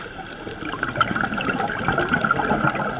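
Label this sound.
scuba bubbles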